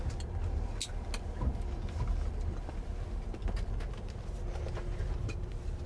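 Long-distance sleeper train running: a steady low rumble with scattered sharp clicks and knocks.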